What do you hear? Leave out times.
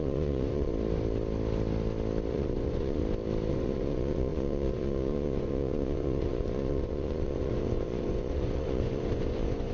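Suzuki Raider R150 Fi's single-cylinder engine, heard from the rider's seat while under way and pulling.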